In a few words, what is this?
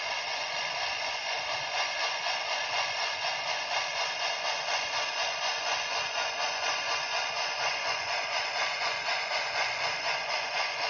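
model train sound decoder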